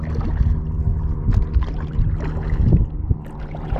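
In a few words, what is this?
kayak paddling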